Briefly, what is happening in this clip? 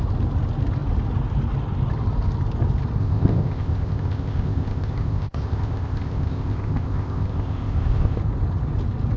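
Steady road noise inside a small car driving on a wet motorway.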